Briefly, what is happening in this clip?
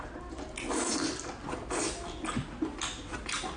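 Close-up wet eating sounds.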